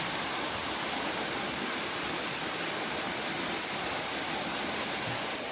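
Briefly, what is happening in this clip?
Steady rushing of creek water flowing through a rocky gorge, an even hiss with no breaks.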